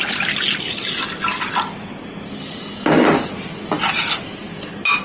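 Dark juice pouring from a glass jar into a stainless steel saucepan, splashing for about a second, followed by a few knocks and clinks of glass and metal, the loudest about three seconds in.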